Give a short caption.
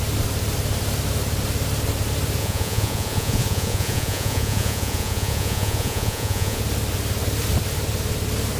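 Towboat engine running steadily at speed under wind on the microphone and the rush of the boat's wake.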